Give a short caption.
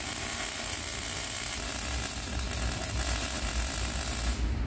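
MIG welding arc crackling steadily in three runs.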